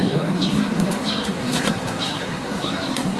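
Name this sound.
bird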